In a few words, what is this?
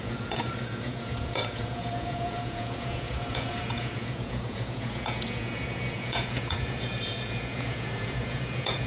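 spoon stirring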